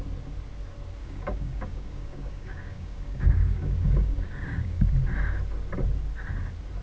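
Small boat's outboard motor idling with a low rumble, with several sharp knocks and short swishes of water sloshing at the stern.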